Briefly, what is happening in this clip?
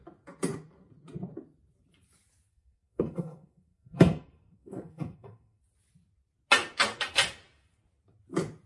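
Grips and fittings on copper gas pipework being handled.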